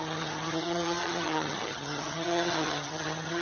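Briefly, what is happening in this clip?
String trimmer running, a steady whine whose pitch sags briefly a few times as the line cuts into the grass.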